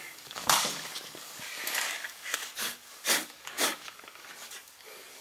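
Several short, sharp puffs of breath close to the microphone, blowing steel drill shavings off a drilled-out spot-weld seam in sheet metal.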